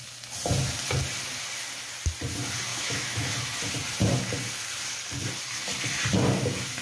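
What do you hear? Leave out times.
Red curry paste, onion and chicken pieces sizzling in a stainless steel wok while a wooden spatula stirs and scrapes them around the pan, with frequent short scrapes and knocks.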